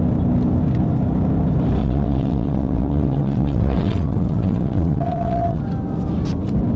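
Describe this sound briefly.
Police patrol car driving at highway speed, around 60–70 mph: steady engine and road noise heard from inside the car.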